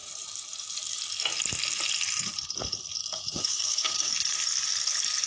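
Chicken patties shallow-frying in oil in a nonstick pan, a steady sizzle, with several short knocks of a wooden spatula against the pan between about one and three and a half seconds in.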